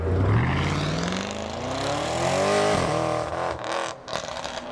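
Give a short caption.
Ferrari F12 N-Largo's V12 accelerating hard away, its note climbing through the gears with quick upshifts. More performance cars follow, each accelerating off in turn with rising engine notes broken by gear changes.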